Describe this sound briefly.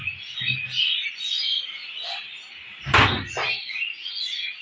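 Small birds chirping steadily in the background.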